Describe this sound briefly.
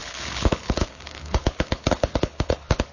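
Professional fireworks display.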